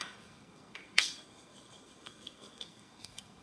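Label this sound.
phone clamp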